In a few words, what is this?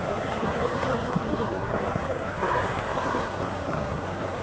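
waves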